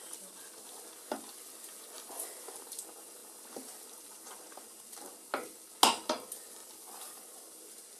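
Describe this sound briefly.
Wooden stirring stick knocking and scraping against a metal cooking pot as boiling leafy greens (akeyo) are stirred, over a faint steady sizzle from the pot. The knocks come at scattered moments.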